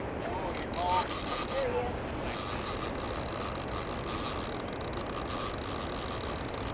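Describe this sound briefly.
Heavy sturgeon rod's reel drag buzzing in four bursts as the hooked fish pulls line off.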